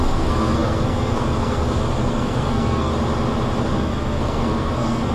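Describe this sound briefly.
Mercedes-Benz Citaro C2 city bus under way.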